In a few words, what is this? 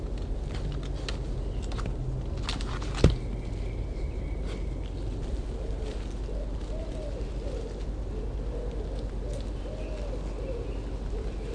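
bird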